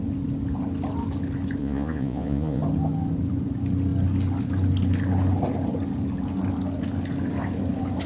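Small waves lapping and trickling against shoreline rocks, with a few faint ticks, over a steady low hum.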